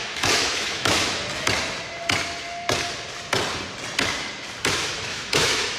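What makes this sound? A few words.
percussive hits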